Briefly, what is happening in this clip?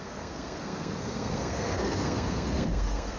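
Steady rushing noise of water running in a water-slide channel.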